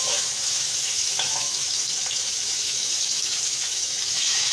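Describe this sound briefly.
Food sizzling in oil in a wok while a metal ladle stirs it, scraping and clinking against the wok.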